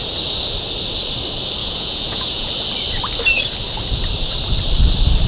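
Steady high-pitched chorus of insects, crickets trilling without a break. Low rumbling and bumps come in during the last second.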